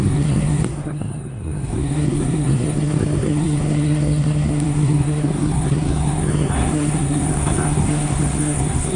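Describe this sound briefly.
Centrifugal dust-extractor fan running steadily: a constant low hum over a rush of air through the galvanized ducting and cyclone.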